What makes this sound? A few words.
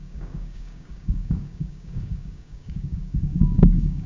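microphone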